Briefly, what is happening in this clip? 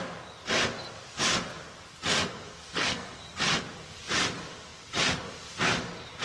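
Saddle-tank steam locomotive working a train of wagons.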